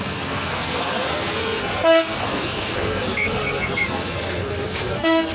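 Vehicle horn sounding two short toots about three seconds apart, the loudest sounds here, over steady street noise and crowd chatter.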